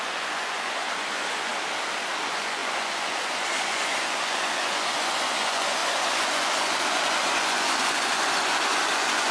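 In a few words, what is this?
waterfall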